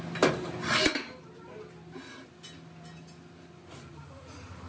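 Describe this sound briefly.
Heavy steel truck brake drum clanking and scraping on a drill press's steel table.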